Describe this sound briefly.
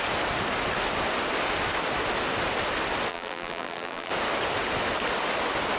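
Shallow rocky river flowing steadily over boulders and stones, a constant sound of running water.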